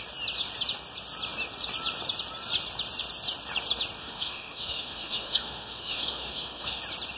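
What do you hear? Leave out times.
Dense, steady chorus of rapid high-pitched chirping from evening insects and birds.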